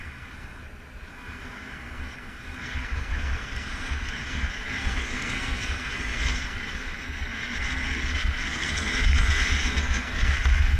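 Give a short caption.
Mountain bike rolling over loose rocky singletrack: tyres crunching on gravel.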